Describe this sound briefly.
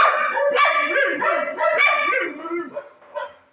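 Dogs barking in loud, overlapping stretches.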